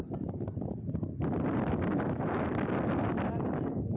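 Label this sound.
footsteps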